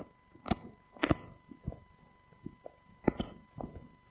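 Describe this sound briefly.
Husky gnawing a rawhide-style chew bone.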